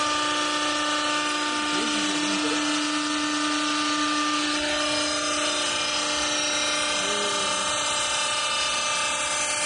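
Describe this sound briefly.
Vertical hydraulic clothes baler's motor-driven pump running with a steady hum as the press head rises.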